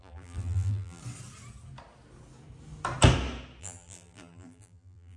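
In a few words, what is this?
thud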